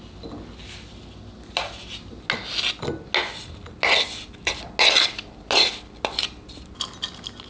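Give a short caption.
A wooden spoon stirs corn, bread cubes and mayonnaise in a wooden bowl.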